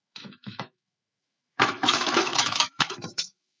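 Small toys clattering against each other and the metal sides of a tin case as a hand rummages through it. There are two soft knocks at first, then a louder clatter from about two seconds in that lasts around a second and a half, with one sharp knock in the middle.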